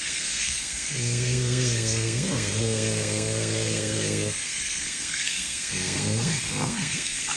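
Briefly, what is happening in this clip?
Tsushima leopard cat growling: five low, drawn-out growls.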